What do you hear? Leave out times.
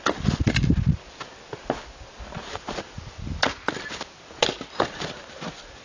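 Hatchet chopping and splitting firewood logs on a chopping block.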